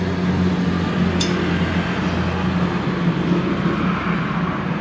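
A steady low mechanical hum, with one light metallic clink about one and a half seconds in.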